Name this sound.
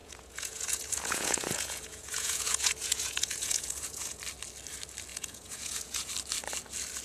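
tinder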